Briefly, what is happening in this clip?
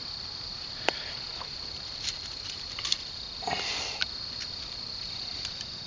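Crickets chirring in a steady, continuous high-pitched band.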